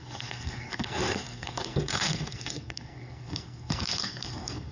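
Folded cotton t-shirts and packing in a cardboard box being handled: soft, intermittent rustling and crinkling, with a sharper crinkle about four seconds in.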